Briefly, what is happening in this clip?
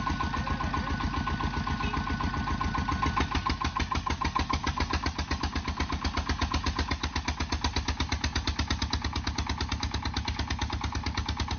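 Single-cylinder diesel engine of a công nông farm truck chugging with a rapid, even beat under load as the sand-laden truck climbs a steep, muddy slope.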